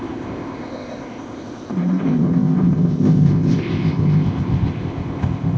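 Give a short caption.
Parachute-jump simulator's soundtrack.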